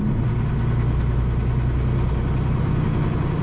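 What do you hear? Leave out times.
Heavy truck's engine running steadily under way, with road rumble, heard from inside the cab.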